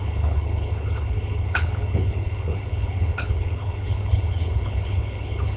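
Crickets chirring steadily in the background over a low hum, with two light clicks of metal spoons on plates during the meal.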